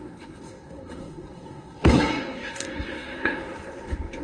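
A single loud precision-rifle shot about one and a half seconds in, a sharp crack whose report trails off over a fraction of a second.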